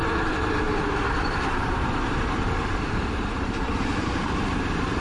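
Honda XRE300's single-cylinder engine running while riding in traffic, under a steady rush of wind and road noise on the bike-mounted microphone.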